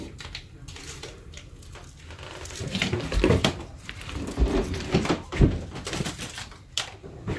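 Irregular rustling, crinkling and light clicks and knocks of hands at work in a kitchen, busier from about three seconds in.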